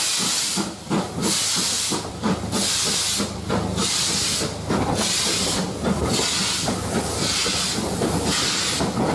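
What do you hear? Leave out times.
LMS Black Five two-cylinder 4-6-0 steam locomotive starting away: a loud hiss of steam from the cylinder drain cocks.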